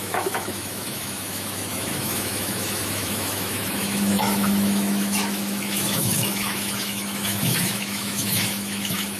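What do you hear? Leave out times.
Marinated chicken pieces sizzling in oil in a frying pan over a low gas flame, with scattered light knocks.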